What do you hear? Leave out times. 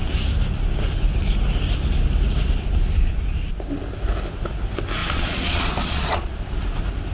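Paperback book handled by hand: fingers rubbing the cover and pages being turned, soft paper rustles with scattered small clicks.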